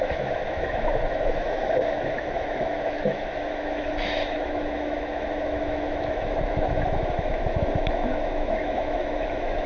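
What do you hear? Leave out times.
Underwater pool sound, muffled through a waterproof camera housing: a steady hum and a dull wash of noise, with bubbling from scuba divers' exhalations and a few faint clicks.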